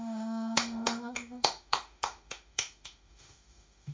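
A young woman's voice holds a long, level "ta" for about a second and a half. Over its end comes a quick run of about ten sharp clicks made with the hands, three or four a second, fading out.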